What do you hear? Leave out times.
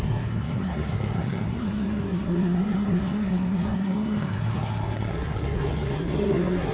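Ducati Diavel's V-twin engine running loud and steady as the bike is ridden, its pitch rising and falling with the throttle several times.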